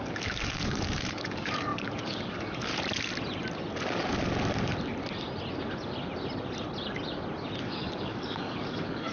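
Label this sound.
bird bathing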